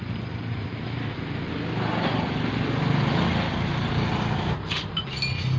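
A small engine running steadily, growing louder over the first three seconds, with a few light clicks a little before the end.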